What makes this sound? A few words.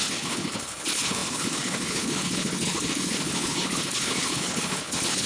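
mower engine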